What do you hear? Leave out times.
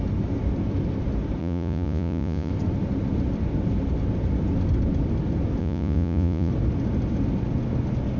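Steady low road and engine noise of a car driving, heard from inside the cabin.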